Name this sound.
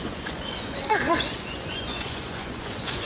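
forest ambience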